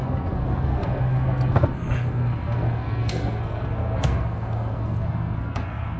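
A steady low rumble, with four sharp clicks and taps from fishing gear being handled in a kayak.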